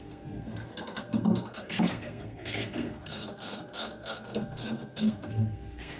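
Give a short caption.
Ratchet wrench on a socket extension clicking in short quick runs as a bolt at the base of the drill press motor is worked loose.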